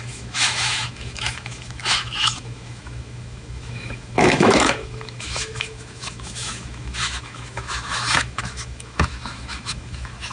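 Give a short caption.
Cardboard retail box and its inner packaging being opened and handled: scattered rustling, scraping of card and small clicks.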